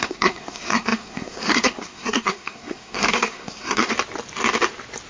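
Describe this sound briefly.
A person biting into and chewing a thick crinkle-cut potato crisp.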